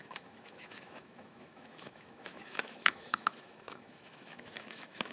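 Small plastic clicks and taps of toy pet figures and miniature plastic furniture being handled and set down, with a cluster of sharper clicks about two and a half seconds in.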